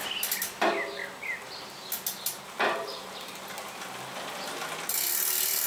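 Mountain bike wheel turned by hand, its hub clicking in a few scattered ticks, with two louder clicks about a second in and near the three-second mark. A steady hiss sets in suddenly about five seconds in.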